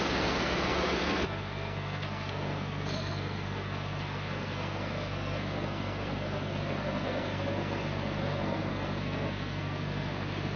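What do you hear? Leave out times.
Narrowboat's diesel engine running steadily under way, with a fast regular chug.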